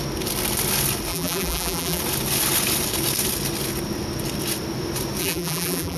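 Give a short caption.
Plastic cling film crinkling and crackling irregularly as fingers tear openings in it at the mouth and nose and press it down over a wet sheet mask, with a faint steady low hum underneath.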